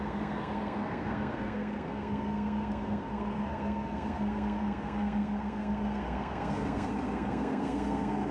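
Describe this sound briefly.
A freight train passing on a curve.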